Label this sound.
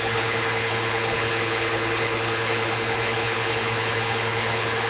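pressure washer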